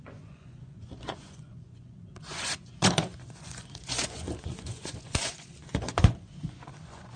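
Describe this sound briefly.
A cardboard trading-card hobby box being opened and handled by hand: scattered sharp knocks and taps on the box.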